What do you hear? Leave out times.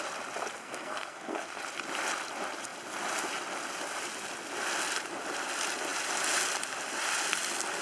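Super Frying Pan Geyser starting to erupt: boiling water bubbling and splashing in irregular bursts, growing gradually louder as the eruption builds.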